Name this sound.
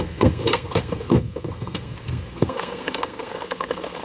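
screwdriver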